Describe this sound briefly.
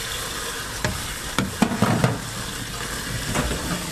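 Kitchen tap running into a stainless-steel sink, splashing over a metal pot and a mesh strainer as boiled chicken feet are rinsed.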